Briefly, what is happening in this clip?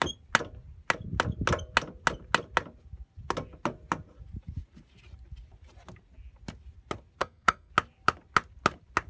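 Knocks and rustling as a Honda Dio scooter's carburetor is worked loose by hand.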